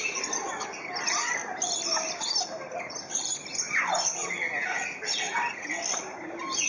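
A chorus of many birds calling at once: dense, rapid high chirps and squawks, with a few calls that slide down in pitch.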